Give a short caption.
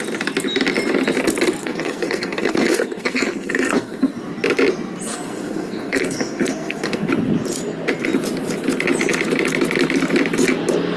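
Hands handling a GFCI receptacle and its wires: irregular plastic and metal clicks and rattles as the wires go into the back-wire terminals.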